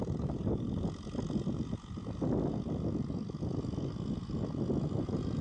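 Kubota M6040 SU tractor's four-cylinder diesel engine running under load as it ploughs, a continuous, uneven low rumble.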